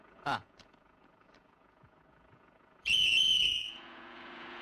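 A bus conductor's whistle blows one sharp, high blast for under a second about halfway through. After it the bus engine runs with a steady drone, as the bus moves off at the signal. Before the whistle there is a faint low hum.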